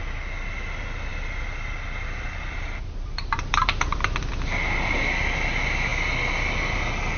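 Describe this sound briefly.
Rust-Oleum aerosol spray can, fired through a clip-on trigger handle, hissing steadily as it sprays paint.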